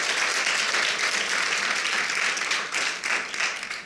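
Congregation applauding in praise, a steady patter of many hands clapping that dies away at the end.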